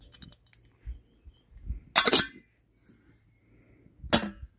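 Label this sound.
camping kit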